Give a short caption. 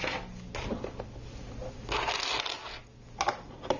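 Plastic Lego bricks clicking and rattling as pieces are handled and pressed together: a string of short, sharp clicks.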